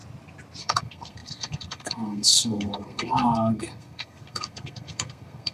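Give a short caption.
Typing on a computer keyboard: irregular, quick key clicks as a line of code is entered.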